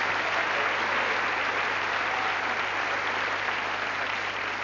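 Audience applauding: dense, steady clapping that eases off a little near the end.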